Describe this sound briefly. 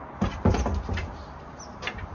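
Large 18 mm plywood panels knocking and scraping as they are stood upright, unfolded on their hinges and a support piece is fitted. Several clusters of wooden thuds come and go.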